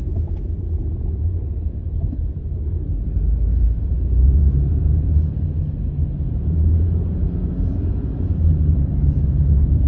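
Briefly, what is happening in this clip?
Car driving.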